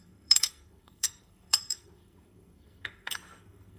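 Sharp, ringing ceramic and glass clinks: a small ceramic dish tapped to knock chopped coriander off it into a glass bowl. There are about six quick clinks in the first two seconds and two softer ones around three seconds in.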